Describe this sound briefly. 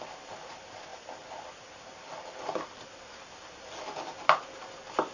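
Ribbon and a small cardstock box rustling in the hands as a ribbon bow is tied.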